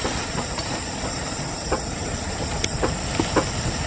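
Steady high chirring of crickets or similar insects, with a few faint clicks about halfway through and near the end.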